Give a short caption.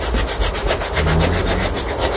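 Green abrasive scouring pad scrubbed back and forth over a metal lathe's rusty bed and slideways: a faint, steady rubbing and scratching.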